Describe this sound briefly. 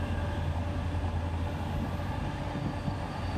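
Passenger train running along the track, heard from on board: a steady low rumble with no change in pace.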